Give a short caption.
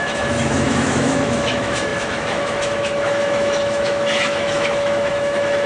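Concrete batching plant machinery running.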